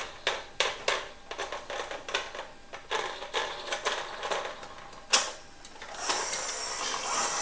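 Plastic toy vehicles clicking and knocking against each other as a toy fire truck is lifted and moved among them in a cardboard box, with one sharper knock about five seconds in. A steady hissing noise starts about six seconds in.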